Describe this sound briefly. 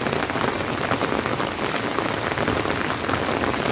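Steady rain falling on a gravel road and roadside vegetation, an even hiss of drops.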